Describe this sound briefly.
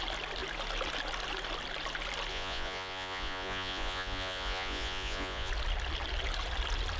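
Small forest creek running: a steady rush of flowing water.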